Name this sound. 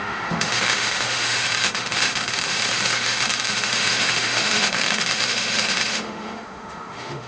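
welder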